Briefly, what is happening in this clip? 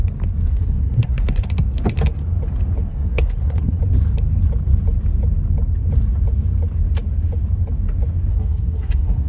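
Car road noise heard from inside the cabin while driving: a steady low rumble with frequent small clicks and rattles.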